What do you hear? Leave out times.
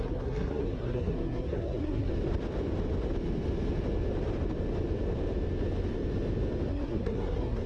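Yamaha MT-03's parallel-twin engine through a freshly fitted Yoshimura R11 slip-on exhaust, cruising at a steady speed.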